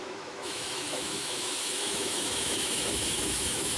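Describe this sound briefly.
Toshiba electric multiple unit train arriving and running past close by.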